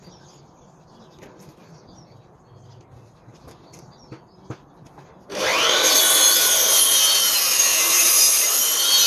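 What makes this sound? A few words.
mitre saw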